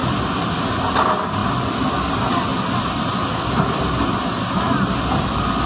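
Steady rushing noise of river rapids mixed with the running diesel engine of a Komatsu excavator standing in the river.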